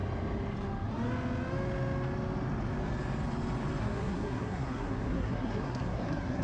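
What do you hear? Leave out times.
A ratchet chain binder is released with sharp clicks and chain rattle.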